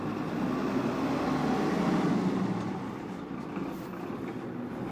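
A route minibus drives up close, its engine running under tyre and road noise. The sound swells to a peak about two seconds in, then eases a little.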